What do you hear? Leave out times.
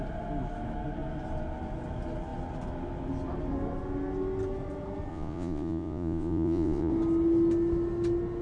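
Electric commuter train heard from inside the car, on a JR Yokohama Line E233-series set.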